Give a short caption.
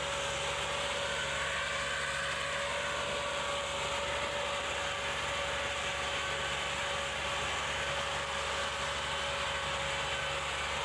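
Massey Ferguson 240's three-cylinder diesel engine running steadily while pulling a heavily loaded sugarcane trolley.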